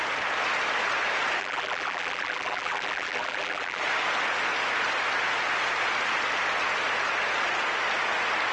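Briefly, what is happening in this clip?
Studio audience applauding, a steady, unbroken clapping that holds at an even level throughout.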